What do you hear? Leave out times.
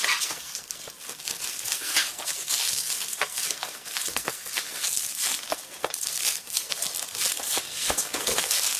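Plastic packaging crinkling and rustling as it is handled and pulled off a model's box.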